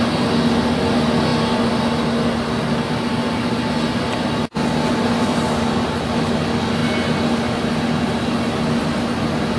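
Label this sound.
mechanical hum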